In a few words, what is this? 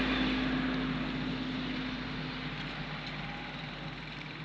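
engine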